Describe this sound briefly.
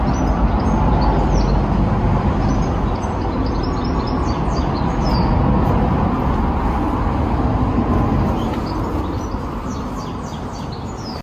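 Outdoor background: scattered short bird chirps over a steady low rumble.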